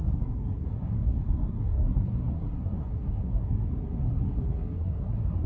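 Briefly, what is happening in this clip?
Road noise inside a moving car's cabin: a steady low tyre and engine rumble, with occasional short thumps as the tyres cross cracked, patched asphalt.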